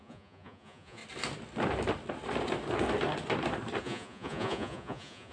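Clothing and a striped shopping bag rustling and crinkling as they are handled and rummaged through, starting about two seconds in.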